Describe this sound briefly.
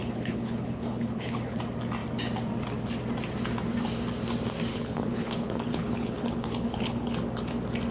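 Raccoon crunching and chewing Cheerios, with quick, irregular small crunches throughout. A steady low electrical hum runs underneath.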